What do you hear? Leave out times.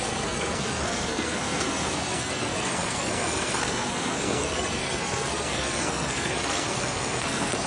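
Shallow stream rushing steadily over rocks, with a few brief splashes from wading through it.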